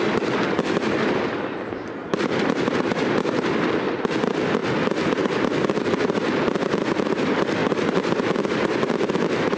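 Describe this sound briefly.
Professional fireworks display.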